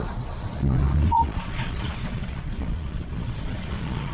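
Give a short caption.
Wind rumbling on the microphone of a handheld camera.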